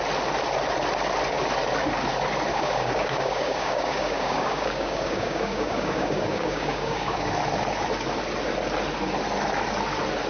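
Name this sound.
water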